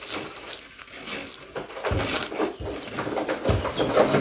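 Water being poured onto freshly sown potting mix in a clear plastic seed tray: a soft, uneven trickle that gets louder after about two seconds, with a couple of low knocks from handling the tray.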